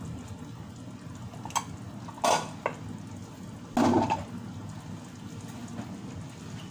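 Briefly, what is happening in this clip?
Chicken gizzards and liver sizzling quietly in a covered frying pan.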